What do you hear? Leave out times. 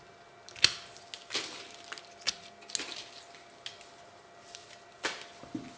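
Pruning cutters snipping through Japanese black pine branches.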